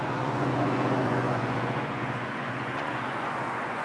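Helicopter flying overhead, its rotor and engine giving a steady, low pulsing hum.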